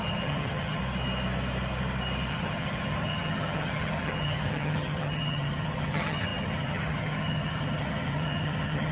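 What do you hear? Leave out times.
Komatsu PC75UU mini excavator's diesel engine running steadily.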